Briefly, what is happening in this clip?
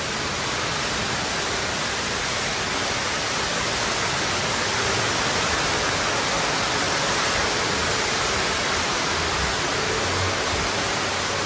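Steady rushing hiss of an indoor water feature, a column of water falling from the centre of a skylight dome into the atrium below.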